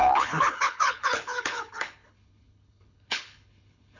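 A woman's loud squeal at the start, with several sharp smacks over the first two seconds, then a pause and a single sharp smack about three seconds in.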